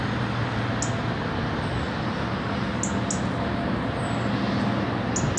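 Steady wind noise with a faint low hum beneath it, and a few short, high chirps from small birds scattered through.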